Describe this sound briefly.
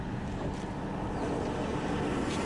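A vehicle's engine running steadily, with wind noise on the microphone.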